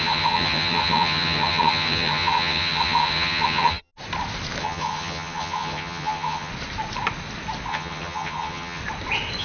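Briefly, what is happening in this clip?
Steady high-pitched drone of a forest insect chorus.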